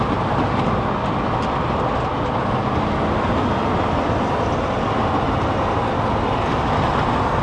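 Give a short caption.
LS V8 engine of a Humvee with stock exhaust, cruising steadily at highway speed and heard from inside the cab: a constant low engine drone under loud tyre and wind noise.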